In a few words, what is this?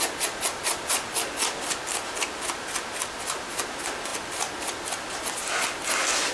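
comb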